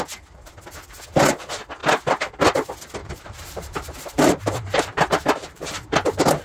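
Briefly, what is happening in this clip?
Luxury vinyl planks being laid by hand on a floor: an irregular string of knocks, taps and scrapes as planks are set down, slid and clicked together.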